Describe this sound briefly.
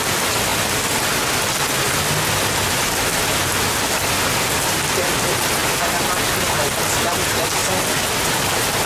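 Heavy rain falling steadily in a thunderstorm.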